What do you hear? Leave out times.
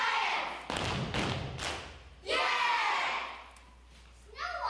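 A group of children calling out together in unison, loud and drawn out.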